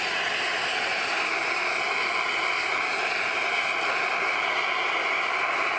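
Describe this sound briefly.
Small gas-turbine engine of a radio-controlled scale Hughes 500 model helicopter, giving a steady high whine as it flies low past.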